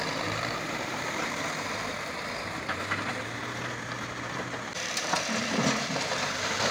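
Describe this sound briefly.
Backhoe loader diesel engines running under work, with a steady engine hum.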